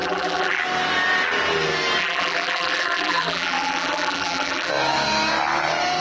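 O.S. MAX-55HZ two-stroke glow engine and rotor of a Vibe 50 NEX RC helicopter in 3D flight, its pitch sliding down and back up several times as it manoeuvres and passes by.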